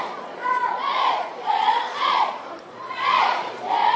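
A cheerleading squad shouting a cheer in unison, in rhythmic phrases about once a second.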